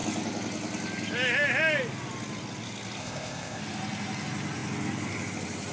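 Car engines running at a slow crawl as classic convertibles roll past in a parade, with a person's short whooping cheer about one and a half seconds in.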